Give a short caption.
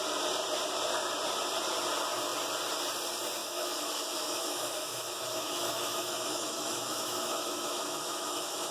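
Electric floor buffer running steadily, its motor and pad droning without a break as it takes old finish off a floor.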